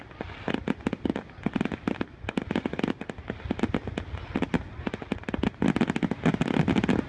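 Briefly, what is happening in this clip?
Aerial fireworks display.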